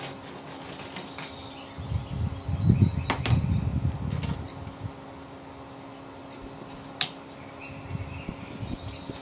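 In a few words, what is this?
air rifle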